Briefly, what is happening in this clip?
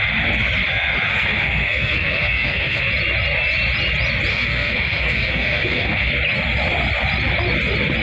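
Steady high-pitched chorus of frogs and insects calling after rain, with a faint low rumble underneath.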